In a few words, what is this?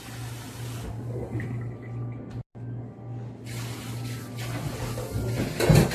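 tap water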